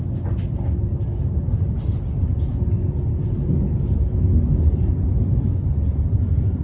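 Steady low rumble of a Lastochka electric train running at speed, heard from inside the carriage: wheels on the rails and the running gear, with a faint steady hum and a few light clicks.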